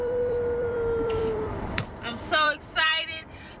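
A woman's voice holding one long, loud note that sags slightly and fades about two seconds in, heard inside a moving car with a low road rumble underneath. A sharp click follows, then several short excited vocal sounds.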